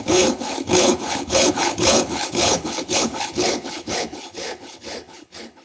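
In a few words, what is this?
handsaw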